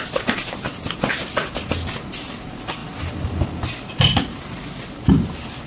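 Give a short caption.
Hands handling things in a kitchen: a run of light clicks and taps with a few louder, short, soft thumps.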